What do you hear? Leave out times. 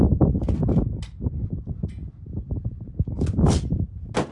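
Several sharp rifle shots.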